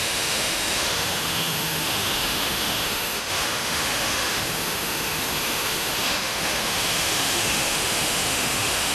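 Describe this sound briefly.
Electric angle grinder with a cutoff wheel cutting a keyway into a steel shaft: a steady high whine over a hiss of grinding.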